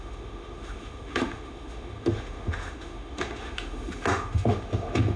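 Irregular small clicks and knocks of hands handling a plastic DIN-rail energy meter and the wires going into its terminals, about eight in all. The loudest knock comes about three-quarters of the way through, followed by a quick few more.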